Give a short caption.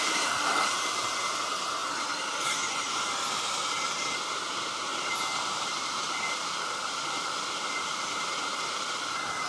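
Hand-held electric hair dryer blowing steadily, with a faint steady whine, warming old headlight plastic so its lugs will flex without cracking.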